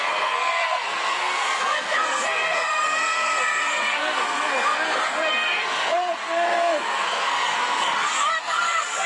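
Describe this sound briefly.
Arena crowd cheering and screaming between songs, with fans close by shouting and squealing over the general din.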